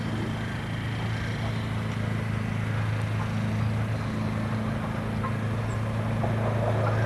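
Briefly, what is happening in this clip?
Steam locomotive hauling a train of coaches.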